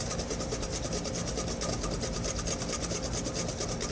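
Wire whisk scraping rapidly around a stainless steel bowl in rapid, even strokes, beating egg yolks for zabaglione to a froth over a double boiler.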